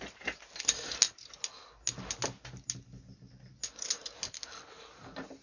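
Handling noise from a small metal model engine: a string of sharp metallic clicks and clatters as it is set down on a workbench and picked up again, the loudest knock right at the start.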